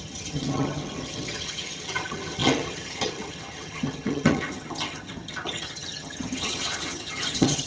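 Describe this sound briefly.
Water running from a tap into a metal sink and over onions in an aluminium colander, with metal pots and bowls clanking, two sharp clanks loudest.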